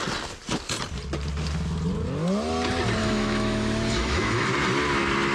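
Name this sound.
snowmobile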